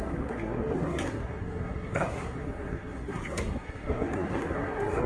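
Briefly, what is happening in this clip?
Steady low rushing noise in an aluminum jon boat, with a few light clicks and knocks as the fishing line and a crappie are handled at the fish basket.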